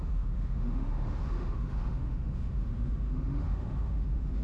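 Road vehicle noise heard from inside a moving car: a steady engine and tyre rumble, with the engine pitch rising twice as the car accelerates.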